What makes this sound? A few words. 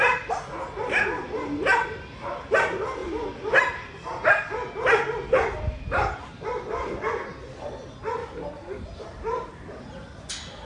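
dog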